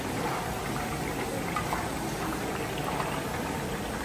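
Gram-flour sev frying in hot oil in a large iron wok: a steady sizzle with small scattered crackles over a steady low rumble.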